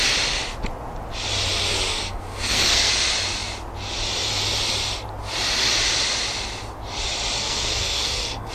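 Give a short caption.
A man breathing quickly and evenly in and out through his nose.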